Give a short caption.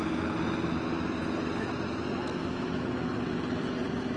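Helicopter flying overhead, its engine and rotor making a steady drone that doesn't change.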